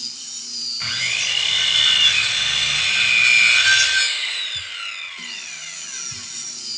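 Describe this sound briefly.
Handheld circular saw cutting 2x12 dimensional lumber in three runs.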